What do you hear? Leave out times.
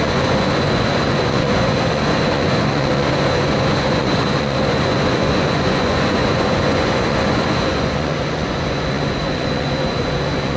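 Electric locomotives standing at the platform: a steady hum of their electrical equipment and cooling blowers.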